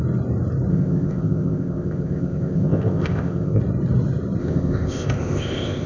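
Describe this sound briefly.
Car driving, heard from inside the cabin: a steady low rumble of engine and tyres on a rough road, with a few short knocks and thumps.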